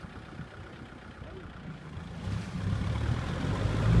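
Kubota M6040SU tractor's diesel engine running under load while tilling a wet paddy field, growing louder about two and a half seconds in as a rushing noise joins it.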